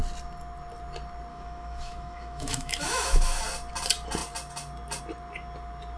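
Small eating and handling sounds: a couple of soft knocks and clicks, and a short crackly rustle a little past the middle as a piece of KFC food, likely a biscuit, is pulled apart by hand. A faint steady whine sits underneath.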